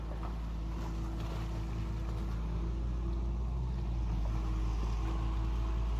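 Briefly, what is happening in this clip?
Volvo EW145B wheeled excavator's diesel engine running as it digs, with its pitched tones coming and going as the boom and bucket work.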